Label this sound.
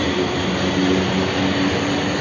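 locomotive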